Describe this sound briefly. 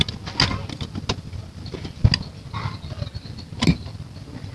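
Sharp clicks and light metal knocks as a Vespa PX's finned cylinder head is wiggled and pulled off its studs.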